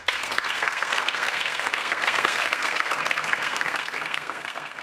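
Audience applauding at the end of a talk, a dense, even clapping that eases slightly toward the end.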